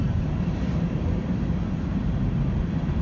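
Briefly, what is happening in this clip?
Coal hopper cars rolling slowly along the rails, a steady low rumble of wheels and cars, with a brief faint squeal a couple of times.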